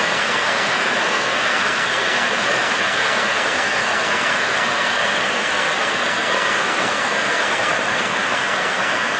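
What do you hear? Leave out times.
Shallow river water rushing steadily as it spills over a low concrete weir and runs over a pebble bed.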